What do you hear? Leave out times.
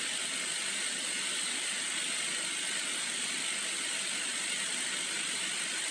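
Small portable electric pressure-test pump running steadily, pushing water into a PVC layflat hose as the line pressure climbs during a burst test.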